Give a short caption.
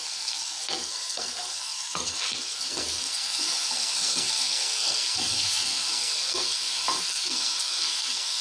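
Raw quail pieces frying in oil and onion-tomato masala in a nonstick kadai, a steady sizzle, while a steel spatula stirs them with scattered scrapes and taps against the pan. It is the first stirring of the freshly added meat, fried until its water comes out.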